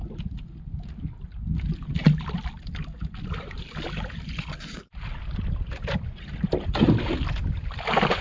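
Wind buffeting the microphone on a small outrigger boat, with water splashing against the hull, loudest near the end as a hooked fish is pulled up thrashing beside the boat, and a few sharp knocks on the boat.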